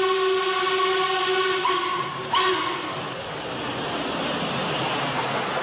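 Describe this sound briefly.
Norfolk & Western steam locomotive whistle blowing a long blast.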